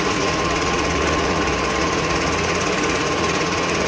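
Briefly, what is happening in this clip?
Film projector running, a steady mechanical whirr with a constant hum, as an old silent cine film is played.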